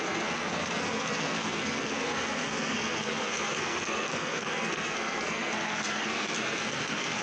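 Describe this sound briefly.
HO-scale model ballast train, two model BB 66000 diesel locomotives hauling a long rake of hopper wagons, rolling along the layout track with a steady rattling hiss of wheels and motors.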